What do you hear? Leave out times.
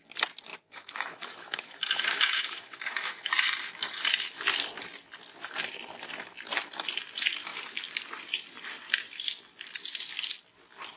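Chocos chocolate cereal being crushed in a meat grinder.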